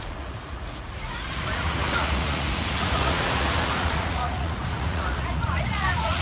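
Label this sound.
wind and surf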